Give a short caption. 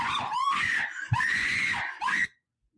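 A girl screaming in panic.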